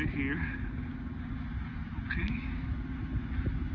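Steady low machinery hum of a building mechanical room, with a few faint voice fragments over it.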